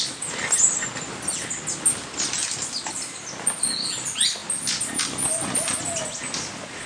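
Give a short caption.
Hummingbirds twittering.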